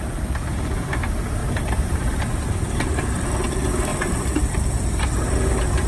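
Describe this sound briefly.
Brass HO-scale Challenger model locomotive running on track: a steady low hum from its motor and geared drive, which the owner notes has a slightly noisy spur-gear first reduction, with irregular small clicks as the wheels pass rail joints and frogs.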